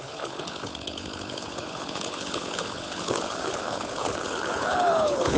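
Chainsaw idling as a tree goes over: wood cracking and branches crashing, growing louder, ending in a heavy thud as the trunk hits the ground near the end.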